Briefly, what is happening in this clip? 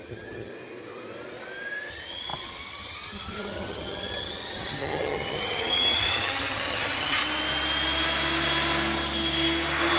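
Electric Protos 500 RC helicopter spooling up from rest.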